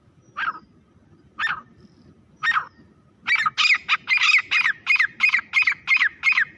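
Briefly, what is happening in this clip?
Grey francolin calling.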